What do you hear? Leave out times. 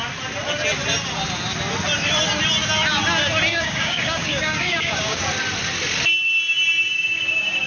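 Several men arguing and shouting over one another, with street traffic behind them.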